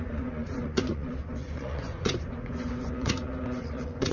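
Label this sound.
postcards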